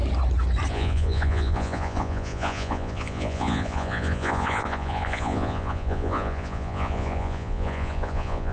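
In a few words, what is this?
puppy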